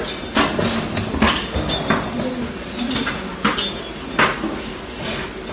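Kitchen knife chopping through a stack of corn tortillas onto a plastic cutting board: several sharp, irregular knocks, with a light clatter of utensils.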